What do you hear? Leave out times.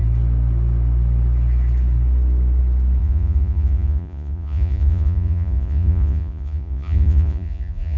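Chrysler 383 big-block V8 of a 1970 Dodge D100 pickup, heard from inside the cab, rumbling through a new exhaust as the truck pulls away and cruises.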